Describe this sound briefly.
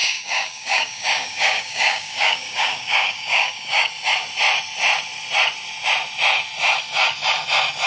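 Sound-equipped model steam locomotive: a steady steam hiss.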